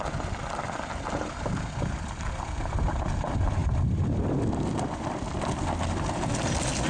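Ford Fiesta hatchback driving slowly over a rough stony track, its engine running under the crunch and knock of stones beneath the tyres, getting louder over the last few seconds as the car comes close.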